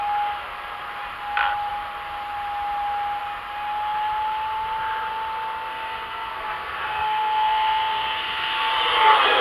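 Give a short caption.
Arrows Hobby Viper electric ducted-fan model jet flying, its fan giving a steady whine that drifts a little in pitch with the throttle.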